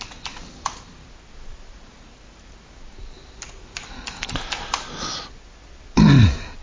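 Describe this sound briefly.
Computer keyboard keystrokes and mouse clicks in two short bursts, as a password is typed at a Windows XP logon.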